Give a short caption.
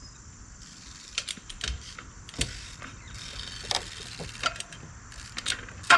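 Trials bike hopping and landing on wooden pallets.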